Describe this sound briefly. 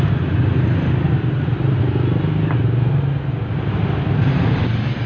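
Steady street traffic noise, with the low rumble of motorbike engines running by.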